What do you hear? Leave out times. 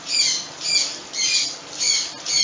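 Shower water spraying steadily onto a macaw on its perch.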